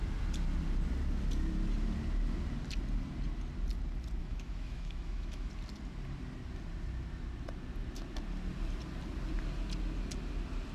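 Steady low rumble of outdoor background noise, with scattered sharp light clicks from eating with wooden chopsticks.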